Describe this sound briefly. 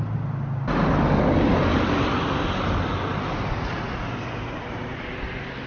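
A steady motorcycle engine note.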